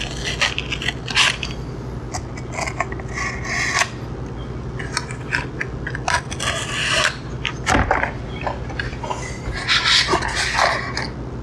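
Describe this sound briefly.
Knife blade slicing EPP foam in a series of short crunching, scraping cuts, trimming away foam a little at a time.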